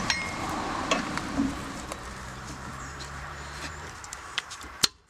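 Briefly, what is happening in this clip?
Tyre change: a four-way lug wrench clanking and clicking on a car's wheel nuts, and metal knocks as the steel wheel and spare are handled.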